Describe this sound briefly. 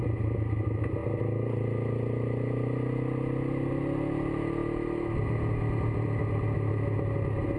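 Kawasaki GPZ 500's parallel-twin engine running at road speed. Its pitch holds level.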